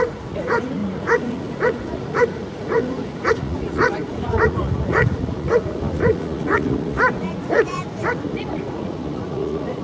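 German Shepherd barking steadily and insistently at a protection-sport helper, about two sharp barks a second: the hold-and-bark, in which the dog guards the helper by barking without biting. The barking stops about a second and a half before the end.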